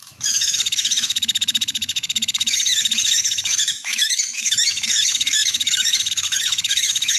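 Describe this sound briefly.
Small woodpeckers (pelatuk beras) giving a loud, continuous, high-pitched squeaking chatter, used as a lure call.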